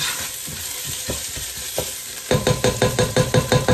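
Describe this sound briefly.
Onions and tomato paste sizzling in a pot while being stirred with a plastic spoon.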